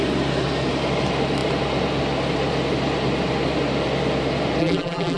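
Automatic car wash running, heard from inside the car's cabin: a steady hiss of water spray and machinery over a constant low hum.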